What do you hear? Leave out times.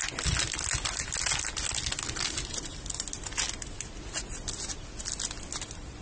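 Hands crinkling and tearing open the plastic and foil wrappers of lollipops, in bursts of crackling with quieter spells between.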